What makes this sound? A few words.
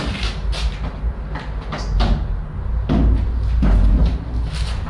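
footsteps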